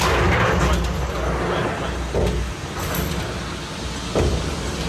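Skyride cable-car gondola running along its cable: a steady low rumble, loudest at first and easing off, with a dull knock a little before halfway and another near the end.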